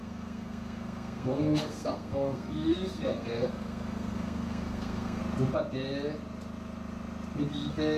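A man speaking a few short phrases into a handheld microphone, with pauses between them. Under the voice is a steady low hum that stays level through the pauses.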